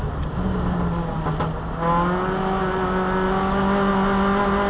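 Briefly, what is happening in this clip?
Opel Kadett E race car's four-cylinder engine under hard acceleration, heard from inside the cabin.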